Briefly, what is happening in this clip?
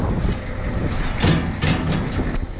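Wind buffeting the microphone over the low, steady rumble of a running vehicle engine.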